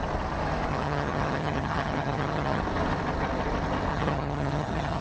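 Drag race car engine idling steadily, with a brief dip a little over four seconds in.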